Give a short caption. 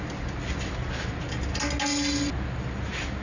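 Steel exhaust springs being stretched and hooked onto a snowmobile's exhaust pipe with a spring-puller tool: scattered sharp metal clicks and clinks.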